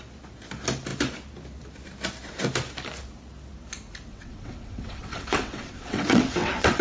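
A pen point scraping along and slitting the packing tape on a cardboard shipping box, in short, irregular scratching strokes. Near the end come a few louder tearing and cardboard sounds as the tape is pulled and the box is pried open.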